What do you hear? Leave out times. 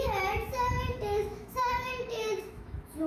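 A young girl singing solo in a child's voice, with long held notes that glide up and down.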